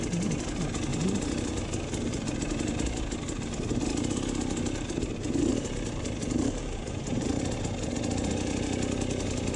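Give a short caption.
Dirt bike engine running under throttle on a trail ride, its pitch rising and falling as the rider works the throttle.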